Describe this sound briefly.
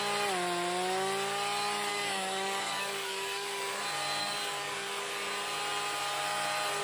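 Husqvarna 545RX clearing saw's two-stroke engine running at working speed as its blade cuts through thick giant hogweed stalks, the engine note dipping in pitch a few times.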